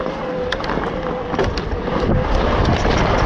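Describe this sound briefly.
Electric mountain bike rolling down a gravel track: tyres crunching over loose stones, with sharp clicks and knocks from stones and the bike, and wind buffeting the microphone.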